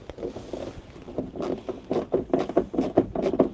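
A screw being hand-driven through a mud-flap bracket into the van's wheel arch: a fast, irregular run of short clicks and scrapes that gets busier about a second in.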